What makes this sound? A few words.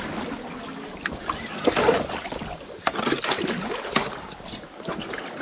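water splashing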